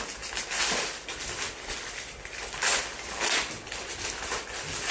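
Cardboard box and its packaging being handled and opened by hand: a run of short rustles and scrapes, with two louder, sharper scrapes about three seconds in.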